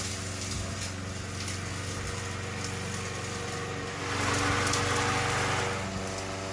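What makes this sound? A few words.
lawn mower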